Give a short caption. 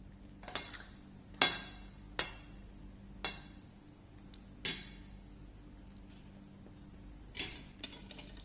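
Metal fork and spoon clinking against a plate: about a dozen sharp, ringing clinks at irregular intervals.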